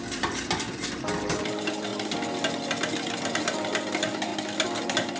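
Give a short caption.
Small wire whisk stirring warm milk in a stainless steel bowl to dissolve soaked gelatin, its wires clicking rapidly and lightly against the metal.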